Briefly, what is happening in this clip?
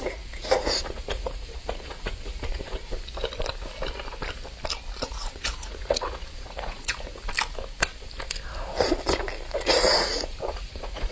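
Biting and chewing soft rice sausage, heard as a steady stream of many small wet mouth clicks.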